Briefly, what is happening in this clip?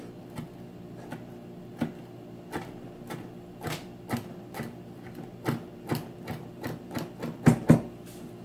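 Chef's knife chopping cilantro on a wooden cutting board.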